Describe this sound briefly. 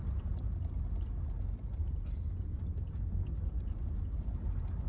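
Car driving slowly along a narrow road, heard from inside the cabin.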